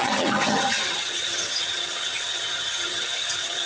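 Toilet flush rushing down and dying away in about the first second, then the new fill valve hissing steadily with a faint high whistle as it refills the tank.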